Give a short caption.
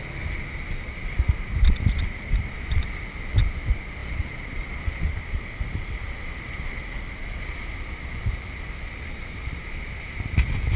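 Muffled, irregular bumps and knocks of an action camera in its waterproof housing as the wearer walks, over a steady faint high hum.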